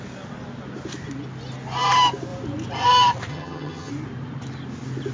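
White domestic goose honking twice, two short honks about a second apart near the middle.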